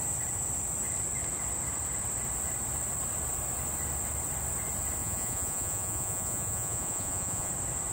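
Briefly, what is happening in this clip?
Insects give a steady, unbroken high-pitched buzz.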